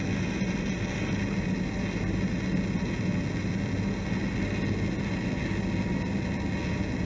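Steady low hum under an even hiss, with no distinct events: the room tone of a small grocery shop.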